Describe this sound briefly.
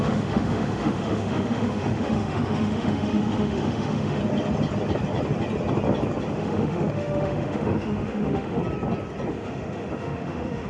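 HBU-20 diesel-electric locomotive heard close up, its diesel engine running with a steady low hum that fades gradually.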